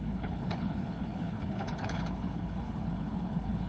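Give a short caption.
JCB backhoe loader's diesel engine running steadily under load while the backhoe arm digs and drags soil.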